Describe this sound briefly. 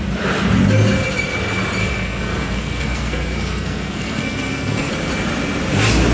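Ford Ranger's 3.2-litre five-cylinder turbo-diesel running at low revs as the ute is driven up onto dyno rollers.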